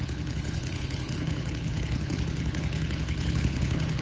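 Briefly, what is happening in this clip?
1982 Yamaha Virago XV920's air-cooled V-twin, just cold-started, idling through a custom stainless baffled exhaust with a throaty note.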